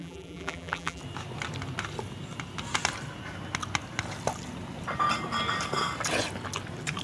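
Eating rice by hand: chewing and mouth sounds, with scattered small clicks of fingers working rice on a steel plate, and a brief higher-pitched sound about five seconds in.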